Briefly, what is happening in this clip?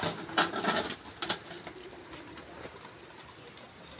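Scratchy rustling and scraping, a dense run of clicks, as the phone brushes against the wire mesh of a bird cage.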